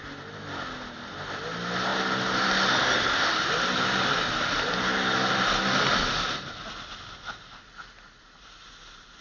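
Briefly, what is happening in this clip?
Jet ski engines revving up and down over choppy water, the engine note rising and falling again and again, with splashing water and wind on the microphone.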